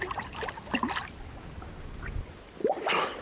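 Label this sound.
water splashing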